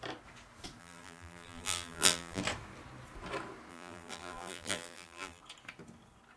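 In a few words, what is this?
plastic toy pieces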